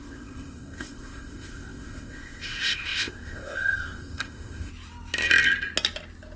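Stainless-steel mixer-grinder jar and lid being handled: a metal scrape about two and a half seconds in as the lid comes off, then a louder clatter of metal clinks about five and a half seconds in as the lid is set down. A low steady hum runs underneath.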